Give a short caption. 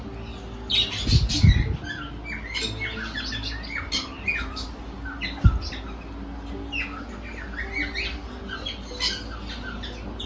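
Caged parrots, including young conures, squawking and chirping almost without pause in many short, sharp calls.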